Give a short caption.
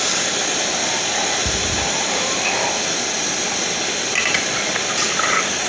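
Steady hiss of a pot of milk heating on a stove, with a steel spoon stirring and clinking against the aluminium pot now and then.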